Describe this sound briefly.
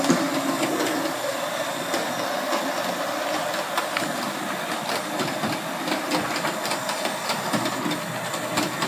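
Hornby GWR 0-4-0 OO-gauge model locomotive running around the track under DC control: a faint steady whirr of its small electric motor and wheels.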